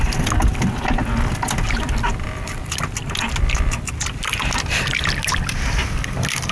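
Scattered clicks and knocks of fishing line, hook and gear being handled in a small wooden boat, over a low steady rumble.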